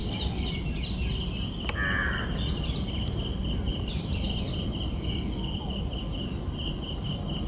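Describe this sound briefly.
An insect trilling steadily in a fast, even pulse, with scattered faint chirps of small birds.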